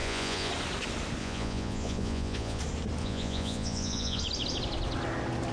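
Steady outdoor background noise, with a bird singing a quick trill of rapid high notes a little past halfway through.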